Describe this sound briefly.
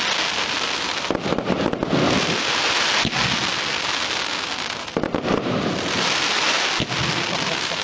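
Evolution Fireworks Mega Willows compound cake firing.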